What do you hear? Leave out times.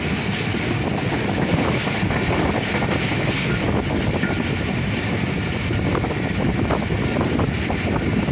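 Passenger train running at speed, heard from an open coach door: a steady rumble of wheels on rail with the irregular clickety-clack of the wheels over rail joints.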